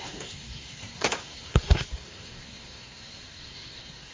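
Flower pitha frying in hot oil in a kadai: a faint steady sizzle, with a few light clicks, a sharper clatter about a second in, and two heavy dull thumps about one and a half seconds in.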